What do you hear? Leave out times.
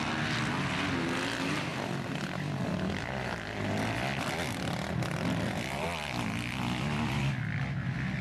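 Racing quad bikes' engines revving up and dropping back as they ride the dirt track, several at once, their pitch rising and falling with each throttle change.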